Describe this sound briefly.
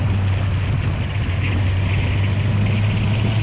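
Kawasaki Z750's inline-four engine running steadily at riding speed.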